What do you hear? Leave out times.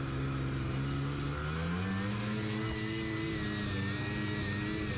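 Taiga Varyag 550 V SE snowmobile's two-stroke engine running under way at a steady pitch.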